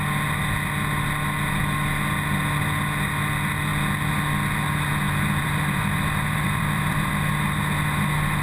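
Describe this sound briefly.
BMW K1200R Sport's inline-four engine running at steady cruising revs with wind and road rush.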